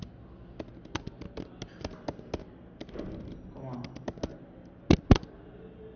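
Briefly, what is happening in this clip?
Typing on a computer keyboard.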